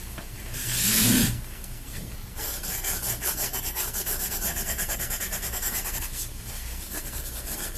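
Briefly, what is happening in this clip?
Coloring on paper: quick, steady back-and-forth strokes scratching and rubbing across the sheet as a drawing is shaded.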